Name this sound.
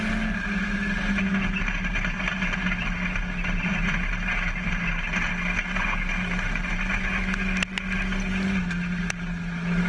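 race car engine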